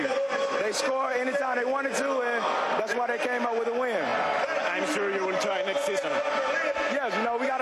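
A man speaking in a post-game interview: continuous talk over a steady background haze.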